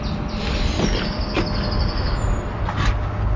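Steady outdoor background noise with a single sharp click about one and a half seconds in and a faint, thin, high pulsed tone in the middle.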